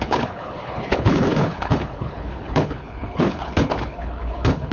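Fireworks display going off: a quick, irregular string of about a dozen sharp bangs over a steady rumbling haze.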